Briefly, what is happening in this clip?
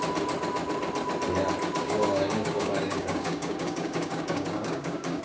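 Computerized embroidery machine stitching a test design, its needle going in a fast, even rattle of strokes. It is running smoothly.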